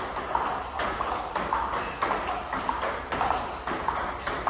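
Table tennis rally: the ball clicking off the rubber bats and bouncing on the Tibhar table in a fast, uneven run of sharp ticks, several a second, each with a brief ringing ping.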